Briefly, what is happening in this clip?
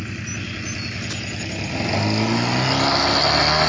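Desert Aircraft DA-70 twin-cylinder two-stroke gasoline engine of a 120-inch Turbo Bushmaster model plane, fitted with a canister muffler, opened up to full throttle for the takeoff roll.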